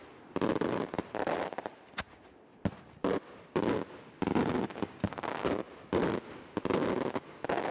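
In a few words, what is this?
fireworks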